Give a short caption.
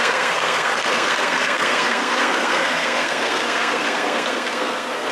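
OO gauge model Class 20 diesel and goods wagons running along model track: a steady rattling hum with many small clicks from the wheels on the rails.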